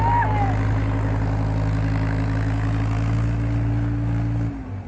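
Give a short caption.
Eicher tractor's diesel engine running hard, hauling a trailer heavily loaded with sugarcane.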